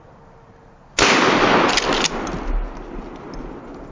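A single loud gunshot about a second in, its report echoing and dying away over the next second or two, followed by a few sharp crackles.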